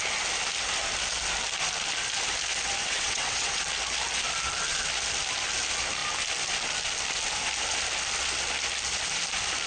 Sq. Emile Mayrisch, Esch-sur-Alzette, Luxemburg - fountain
fountain at Sq. Emile Mayrisch, Esch-sur-Alzette, schoolkids in the background
10 May 2022, 10:55